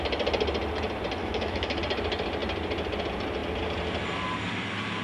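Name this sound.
road roller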